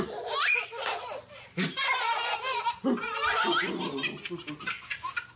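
Three babies laughing hard together in repeated fits of giggles and belly laughs, set off by a man's playful lunges at them.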